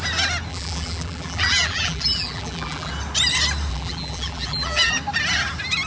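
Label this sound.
gull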